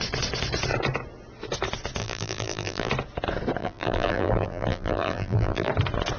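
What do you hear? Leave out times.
A colouring tool scratching back and forth on paper in quick strokes, in runs broken by short pauses.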